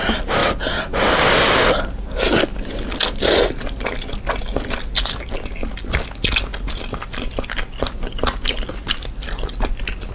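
A person slurping rice noodles and chewing them. A long slurp over the first couple of seconds is followed by a run of shorter slurps and quick wet chewing clicks.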